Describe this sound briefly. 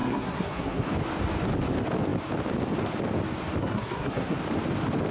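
Steady rumble of a de-icing agent spreader truck driving on a wet road, engine and tyre noise with a faint steady hum, mixed with wind noise on the microphone.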